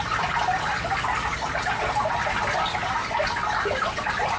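Water trickling and splashing steadily from a small fountain in a memorial grove, driven by a pump.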